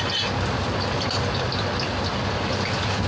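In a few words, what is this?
frying food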